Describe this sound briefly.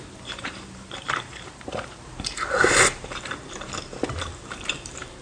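Chewing and slurping noodles and spicy meatball soup from a wooden spoon, with a few louder, longer slurps spread through.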